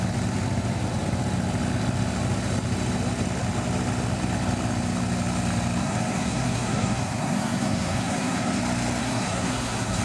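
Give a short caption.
Small garden tractor engine running steadily and loudly under load while it pulls a weight sled down a dirt track.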